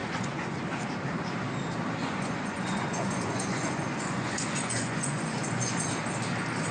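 Dogs play-wrestling: scuffling, with a few brief sharp sounds in the second half over a steady background hiss.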